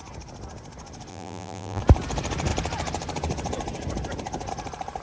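Goodyear airship's propeller engines droning with a fast, even pulse, growing louder as it passes low. A single sharp thump about one and a half seconds in.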